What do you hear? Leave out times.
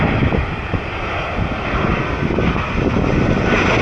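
Jet engines of a Boeing 737 airliner on landing approach, rising to a loud rush as it passes overhead.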